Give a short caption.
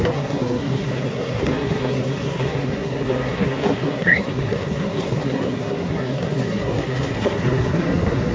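Sealcoat spray rig running steadily, its engine and pump droning under the hiss of asphalt sealer spraying from a hand wand onto the pavement.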